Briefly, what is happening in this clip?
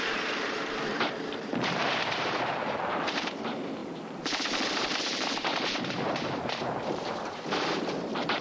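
Heavy automatic gunfire: near-continuous bursts of machine-gun fire with a few brief lulls.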